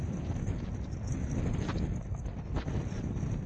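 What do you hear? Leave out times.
Wind rushing over the microphone and low road and engine rumble from a moving car, steady.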